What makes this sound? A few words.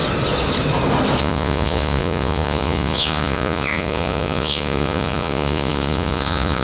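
bird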